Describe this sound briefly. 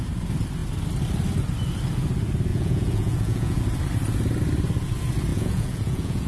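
Motor scooter engines running in slow, crowded traffic.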